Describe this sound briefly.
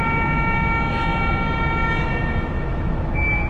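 Lisbon Metro train heard from inside the carriage: a rumbling ride with a whine of several steady tones, one of them falling in pitch.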